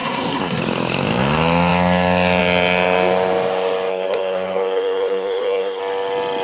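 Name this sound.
RC plane engine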